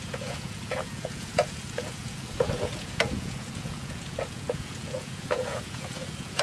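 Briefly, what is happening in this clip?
Chopped tomatoes and chilies sizzling in oil in a nonstick frying pan.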